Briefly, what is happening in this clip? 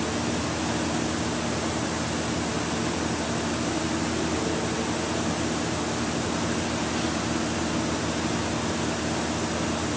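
Walter Helitronic Vision CNC tool grinder running: a steady hiss over a low hum of several steady tones, without change.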